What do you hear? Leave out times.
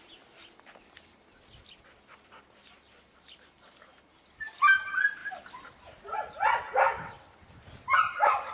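Dogs barking and yelping at play.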